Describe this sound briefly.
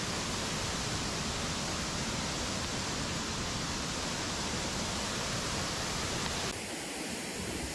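Steady rush of a waterfall and stream.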